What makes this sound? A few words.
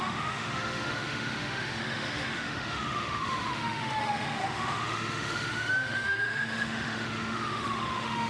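siren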